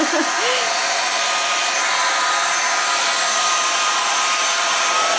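Arçelik hair dryer running steadily: a constant rush of blown air with a steady high motor whine.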